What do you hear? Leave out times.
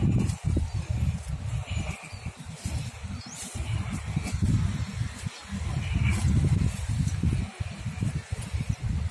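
Wind buffeting the microphone in an open field.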